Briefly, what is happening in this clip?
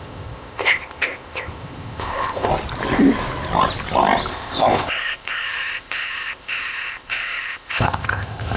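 Short animal clips cut one after another, each with its own sound and each cutting off abruptly.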